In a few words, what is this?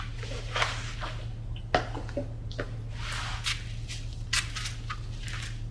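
footsteps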